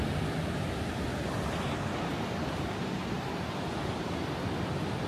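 Steady rushing wash of surf on a sandy beach, mixed with wind.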